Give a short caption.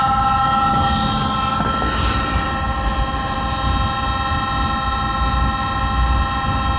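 Electric auxiliary cooling fans of a Mercedes W140 S600, switched on by a diagnostic climate-control test, running with a steady hum and a few steady high tones.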